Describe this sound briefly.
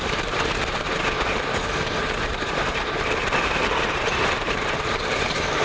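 Yamaha Tracer motorcycle on the move: a steady rush of wind and road noise with the engine running underneath at an even pace.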